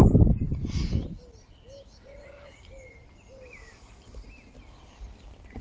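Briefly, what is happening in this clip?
Wind buffeting the phone's microphone.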